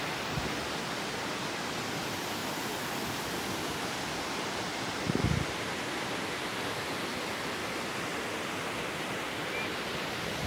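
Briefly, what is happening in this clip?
Water pouring over a dam's overflow weir, a steady rushing.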